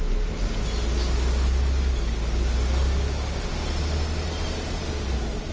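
Scania N94UB bus's rear-mounted diesel engine working under load, a deep low drone with road and body noise as heard inside the passenger saloon. The drone strengthens about half a second in and eases off just before the end.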